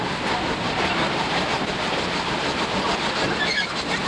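Running noise of a steam-hauled train heard inside a 50-series passenger coach: a dense, steady clatter and rumble of wheels on rail, sped up sixfold into a fast rattle.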